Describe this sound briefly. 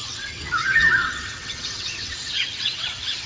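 Songbirds chirping and trilling.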